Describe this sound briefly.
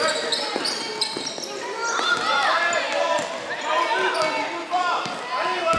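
Basketball bouncing on a gym floor during play, among the voices of players and coaches calling out, in a large sports hall.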